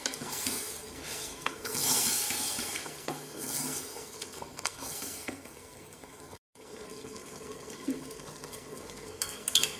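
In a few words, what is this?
stirring pot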